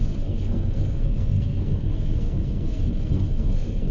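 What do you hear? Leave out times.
Hydraulic excavator's diesel engine running under the operator's seat, heard from inside the cab as the arm and bucket are worked.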